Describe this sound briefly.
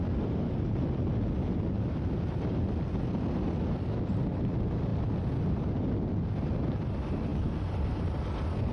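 Wind buffeting the microphone on a moving motorbike, with the engine and road noise running steadily underneath.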